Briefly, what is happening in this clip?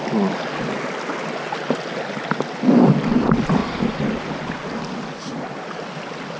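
Shallow stream running over rocks, a steady rushing wash, mixed with wind on the microphone.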